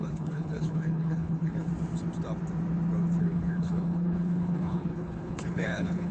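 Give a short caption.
Pickup truck engine and road noise heard inside the cab while driving: a steady low drone that creeps slowly up in pitch.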